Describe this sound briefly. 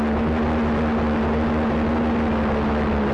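Small quadcopter's electric motors and propellers, heard from a camera on the craft: a quiet whine spinning up.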